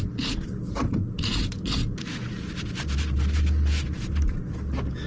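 A hand tool's metal tip scraping packed sawdust and grime out of a chainsaw guide bar's groove and oiler ports, in a run of short sharp scrapes. About three seconds in, a steady low hum takes over.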